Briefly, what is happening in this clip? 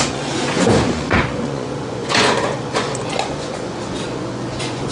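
Handling noise from a handheld phone: scattered clicks, knocks and rubbing.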